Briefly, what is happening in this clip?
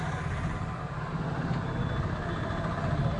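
Street traffic: motor scooter and motorcycle engines running close by, a steady low engine drone under general road noise.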